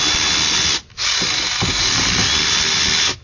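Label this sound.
power driver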